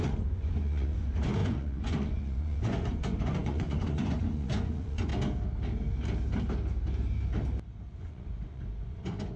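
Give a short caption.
Sany SY215C excavator's diesel engine running steadily under load, with frequent clanks, knocks and scrapes as its bucket works soil and stones on the slope.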